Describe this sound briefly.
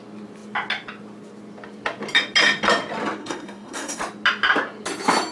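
Metal cutlery clinking and clattering.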